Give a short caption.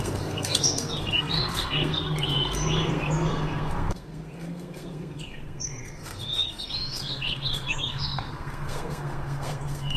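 Small birds chirping throughout, with short clicks and crunches from a chef's knife cutting through a cauliflower head on a wooden board.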